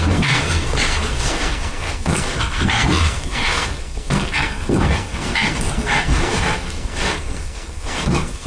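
Small dog panting in short, quick breaths, with a few sharp thumps in between.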